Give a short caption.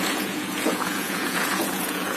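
A metal spatula stirring soaked sabudana (tapioca pearls) and potato pieces in a metal pan: a few soft scrapes and taps against the pan over a steady low hiss.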